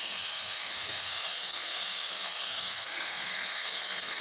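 Chopped tomato, garlic, onion and capsicum sizzling steadily as they fry in oil in a wok.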